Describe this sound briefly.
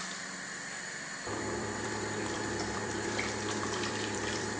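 Water poured in a steady stream from a plastic measuring jug into a pot of sautéed vegetables and tomatoes, topping up the soup base.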